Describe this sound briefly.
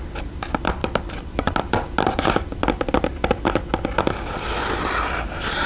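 Long fingernails tapping and scratching on a phone case's retail package, picked up by a lapel mic clipped to the package.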